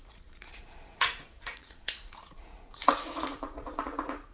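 Clear green slime being pulled from its container and squeezed by hand, making short wet crackles and pops, then a longer crackly squelch from about three seconds in.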